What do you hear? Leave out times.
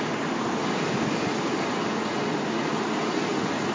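Rowing machine's fan flywheel whooshing with each stroke in an even rhythm during steady rowing.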